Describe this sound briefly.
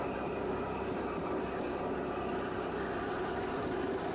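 Steady running noise of a small rail vehicle travelling along a railway track, heard from on board: an unbroken drone of motor and wheels on the rails with a few held tones.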